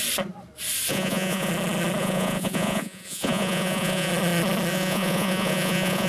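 Pulse jet engine of an RC speed model running on its starting stand: a loud, steady, rasping buzz. After a brief hiss it takes hold about half a second in and breaks off for a moment around two and a half seconds in.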